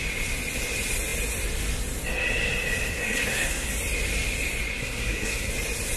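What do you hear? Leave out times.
Ambient soundtrack of steady hiss under a pair of high held tones.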